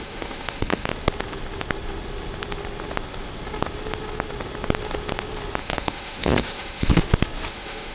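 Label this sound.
static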